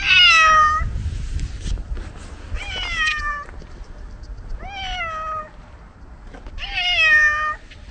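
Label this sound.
cat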